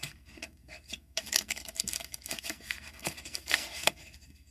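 Foil booster packs crinkling and rustling as a row of them is worked up out of a cardboard booster box by hand, with irregular sharp crackles and ticks, the strongest a few seconds in.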